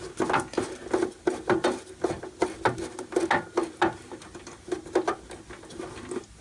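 Small irregular clicks and scratches of a screwdriver working a screw terminal on an irrigation controller's terminal strip, over a faint steady hum.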